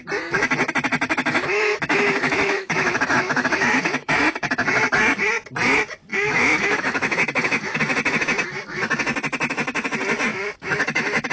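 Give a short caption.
Loud, nearly continuous duck quacking, many calls overlapping with short breaks.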